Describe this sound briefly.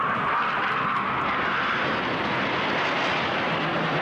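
Aermacchi MB-339 PAN jet trainer flying by, its single turbojet making a loud, steady roar.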